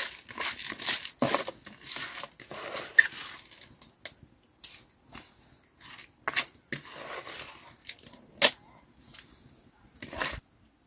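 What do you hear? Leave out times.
Rice being washed by hand in a plastic basin of water and dropped into a pot of boiling water: irregular wet rubbing and splashing of the grains, with a few sharp clicks.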